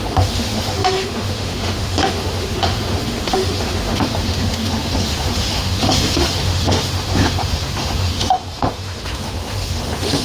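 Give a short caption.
Chicken wings sizzling in a honey-butter glaze in a pan as a spatula stirs and turns them through sesame seeds, with frequent irregular clicks and scrapes of the spatula against the pan. A steady low hum runs underneath.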